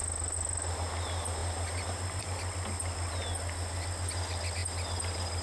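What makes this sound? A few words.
saffron finch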